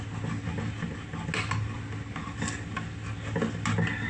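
Kitchen knife being worked into the lid of a metal food can to cut it open, with sharp metallic clicks and scrapes, the loudest about a second in. A low steady hum runs underneath.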